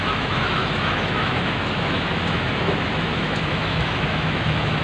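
Steady rain falling, an even hiss without breaks. A faint low hum runs underneath and becomes steadier about three seconds in.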